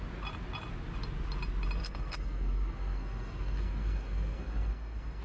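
Wind rumbling and buffeting on the microphone high up the tree, growing louder through the middle. Around one and a half seconds in come a few sharp metal clinks from the rope shackle being handled.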